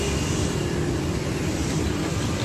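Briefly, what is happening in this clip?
Steady street traffic noise from cars on the road, a continuous low rumble without pauses.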